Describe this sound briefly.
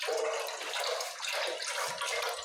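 Milk pouring from a carton into a metal pot, the stream splashing unevenly.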